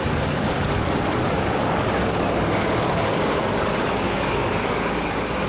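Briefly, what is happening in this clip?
Diesel engine and tyre noise of a Hino LPG tanker truck passing close and pulling away, with a steady low engine hum.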